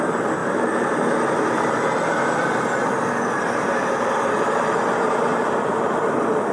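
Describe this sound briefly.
Steady road and tyre noise of a car driving at speed on a highway.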